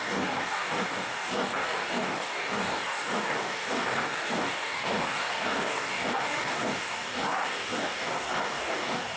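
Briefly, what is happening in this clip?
Steam locomotive No. 475, a 4-8-0, working a freight train as it passes close.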